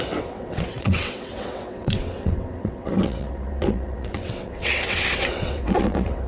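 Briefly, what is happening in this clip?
Paper being handled at a table: irregular rustles, taps and small knocks.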